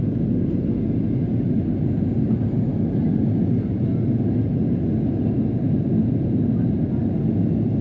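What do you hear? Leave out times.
Steady low rumble of cabin noise inside a Boeing 737-800 airliner: its engines and the air around the fuselage. It holds an even level throughout, with no changes in pitch or power.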